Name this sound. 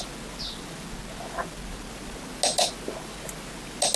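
computer mouse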